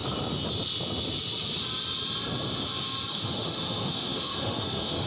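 Wind buffeting the microphone and traffic noise from a moving car, a steady rough rush with a constant high hiss. A few faint steady tones join about one and a half seconds in.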